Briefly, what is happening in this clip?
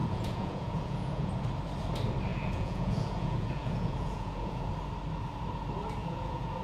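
Kawasaki–CRRC Qingdao Sifang C151B metro train heard from inside the carriage while running between stations: a steady low rumble of wheels on the track under a single motor whine.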